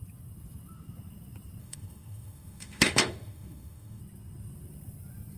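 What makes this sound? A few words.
pliers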